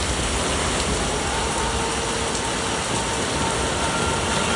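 Steady rushing sound of breaking surf, slowly growing louder, with faint steady tones coming in about two seconds in.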